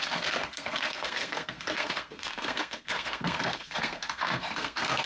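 Clear plastic packaging crinkling and rustling as it is handled and pulled open, in quick irregular crackles.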